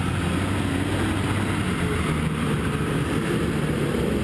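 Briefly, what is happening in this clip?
Road train's diesel engine running under load as the truck drives through a river crossing, with water splashing around its wheels.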